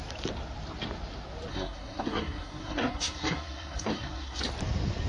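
A steady low rumble with a handful of irregular sharp knocks and clicks, the loudest a little after three seconds and again about four seconds in.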